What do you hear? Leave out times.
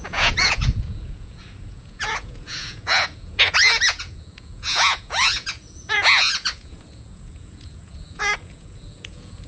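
Jungle babblers calling.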